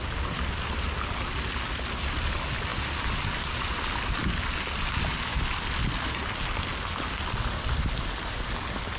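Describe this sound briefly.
Wind buffeting the microphone: an uneven low rumble with a few heavier gusts, over a steady rain-like hiss.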